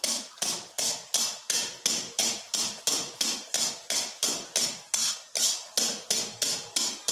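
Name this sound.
spatula and wok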